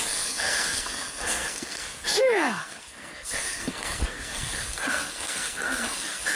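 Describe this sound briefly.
Footsteps swishing through tall dry prairie grass.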